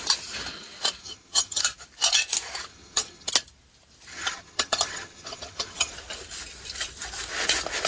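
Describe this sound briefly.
Camping gear being handled on a wooden shelf: soft rustling of packets with scattered clicks and light metal clinks, the sharpest a few single taps.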